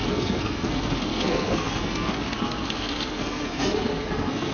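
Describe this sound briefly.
A locomotive-hauled intercity passenger train of 25Z coaches passing close at speed.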